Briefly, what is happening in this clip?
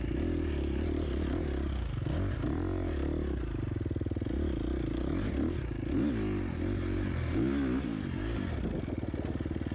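2023 KTM 350 XC-F dirt bike's single-cylinder four-stroke engine running under way on a trail ride, its note rising and falling with the throttle.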